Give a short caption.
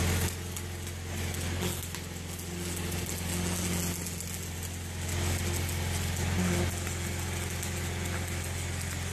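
Stick welder's arc crackling as a rod is run on a steel bracket, getting louder and softer as the arc is struck and broken. Under it, the steady low drone of an engine running throughout.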